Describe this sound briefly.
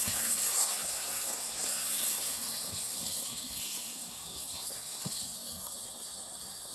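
Fish frying in a pot of hot oil over a wood fire.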